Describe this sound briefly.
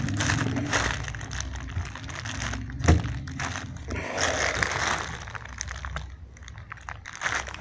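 Plastic bubble wrap crinkling and rustling in irregular spells as the LED light panel resting on it is handled.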